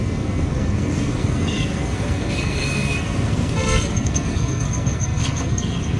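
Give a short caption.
Steady street traffic rumble.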